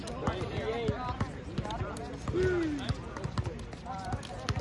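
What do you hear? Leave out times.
A basketball bouncing repeatedly on a hard court during a pickup game.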